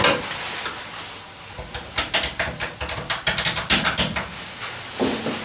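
Desk telephone handset lifted off its cradle with a click, then a quick run of keypad button clicks as a number is dialled.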